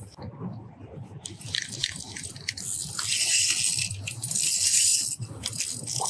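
Daiwa Fuego spinning reel being cranked to retrieve the line, a steady fine whir with many small clicks that becomes steady about two and a half seconds in.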